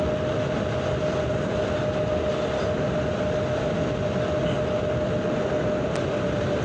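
Wind rushing over the microphone and the Aprilia 150 scooter's engine running steadily at highway cruising speed, about 105 km/h, with one steady whine held under the rush.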